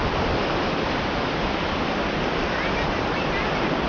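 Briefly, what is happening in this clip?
Waves breaking and shallow surf washing in and out, a steady rushing noise with no pauses.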